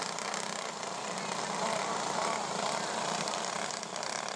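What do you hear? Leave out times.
A pack of flathead-engine racing go-karts running laps of a dirt oval, several small engines overlapping, their pitches rising and falling as they pass through the turns.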